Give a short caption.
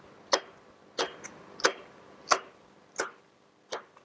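Chef's knife slicing red chillies on a plastic cutting board.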